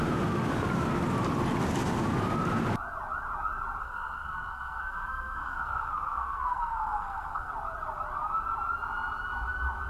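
Emergency-vehicle siren wailing, its pitch sliding slowly up and down, about one rise and fall every five seconds. The outdoor background noise under it cuts out abruptly about two and a half seconds in.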